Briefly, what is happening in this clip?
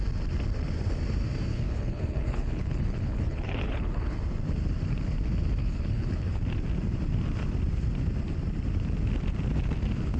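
Honda CB500X motorcycle at road speed: wind rushing over the microphone, with the parallel-twin engine running steadily underneath.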